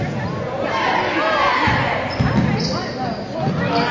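A basketball bouncing on a hardwood gym floor, with a few low thuds, amid players' and spectators' voices echoing in a large gym.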